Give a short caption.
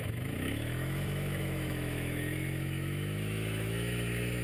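Polaris Trailblazer 250's two-stroke single-cylinder engine running under load as the quad churns through a mud hole.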